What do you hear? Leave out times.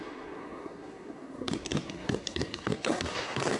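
A Kometa Monte Cadria 49-shot, 1.2-inch firework cake firing.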